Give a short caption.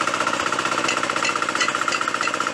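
Hand tractor's single-cylinder diesel engine running under load with a fast, rattling chatter while plowing.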